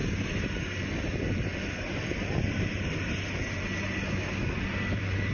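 Diesel engine of rice-harvesting farm machinery running steadily at a constant speed, a continuous low hum with a rough, noisy edge.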